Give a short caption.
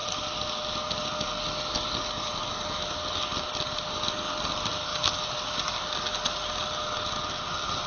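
HO scale model trains running on the layout: a steady hum with one constant tone, over which small clicks come often and unevenly.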